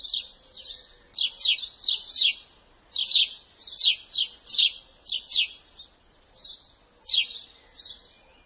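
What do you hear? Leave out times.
House sparrow chirping over and over: quick runs of short, high chirps with brief breaks.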